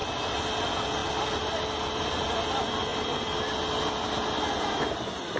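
FAUN Rotopress garbage truck running, a steady low rumble with a steady hum over it that stops shortly before the end.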